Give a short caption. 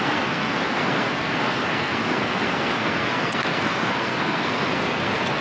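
Steady rush of a nearby mountain river.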